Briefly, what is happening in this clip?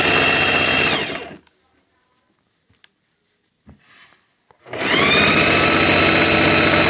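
Electric sewing machine stitching fabric in two runs.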